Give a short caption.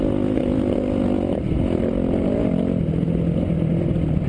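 Off-road racing motorcycle engine running hard, heard from on board the bike; its pitch wavers with the throttle.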